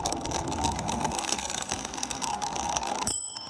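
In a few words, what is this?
bicycle bell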